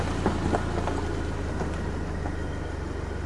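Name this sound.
footsteps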